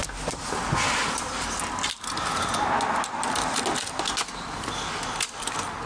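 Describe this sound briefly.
Clicks and key rattles inside a Volkswagen Caravelle cab.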